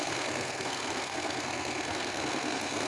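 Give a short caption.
Harley-Davidson Sportster V-twin engine running steadily on the move, under a constant rush of wind and road noise.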